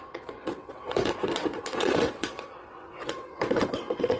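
Clear plastic blister packaging crinkling and squeaking in irregular sharp snaps and clicks as a knife cuts toy figures loose from their tray.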